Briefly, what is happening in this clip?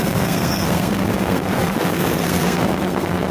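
DJI Phantom quadcopter's motors and propellers buzzing steadily, heard from the camera on board, with a constant low hum under a hiss and wind rushing over the microphone.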